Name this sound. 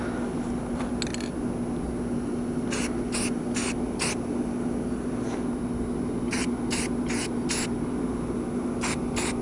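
spray can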